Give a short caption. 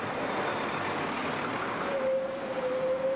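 City street traffic: motor vehicles driving past.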